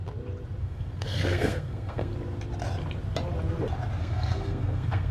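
Spicy jjamppong noodles slurped in one short noisy pull about a second in, over a steady low hum.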